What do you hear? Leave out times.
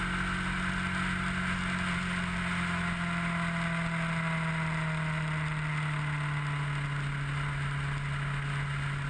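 Kawasaki ER-6f's 649 cc parallel-twin engine running steadily at cruising speed.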